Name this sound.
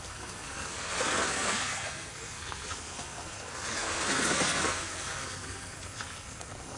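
waves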